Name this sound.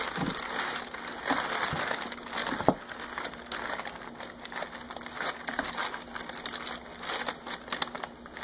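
packing paper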